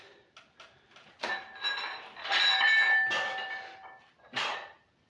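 Iron weight plates on a 64 kg barbell clanking and ringing as the bar is lifted from the floor and brought up overhead, the ringing dying away after a couple of seconds. A short sharp sound follows near the end.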